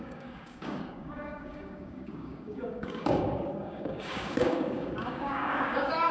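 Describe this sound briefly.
Soft tennis rally.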